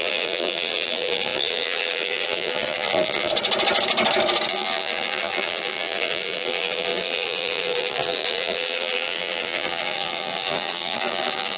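Wood lathe running with a gouge roughing down a spinning spalted-birch blank: a steady loud cutting rasp with a fast, even flutter from the turning wood.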